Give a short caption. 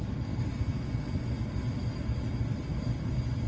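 Sonofresco fluid bed coffee roaster running steadily, its blower pushing hot air through the churning beans with a constant rumble and a high whine.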